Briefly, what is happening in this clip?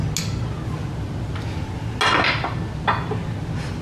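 A metal spoon clinking and scraping against small dishes while spooning sweetened beans onto shaved ice. There are a few scattered light clinks.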